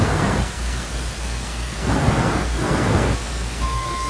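Steady hiss and rumble of an old, worn soundtrack recording, swelling and fading about once a second over a low mains hum. About four seconds in, a short steady beep sounds: the advance cue tone that signals the next frame of a slide or filmstrip program.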